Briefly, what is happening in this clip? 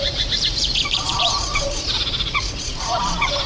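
Great bittern booming.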